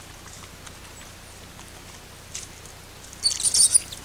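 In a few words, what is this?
coati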